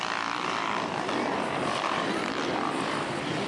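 Motocross bike engines revving on the track, a steady engine drone with the pitch rising and falling as the riders work the throttle.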